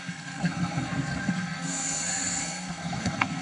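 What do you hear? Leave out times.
Scuba diver breathing through a regulator, heard underwater.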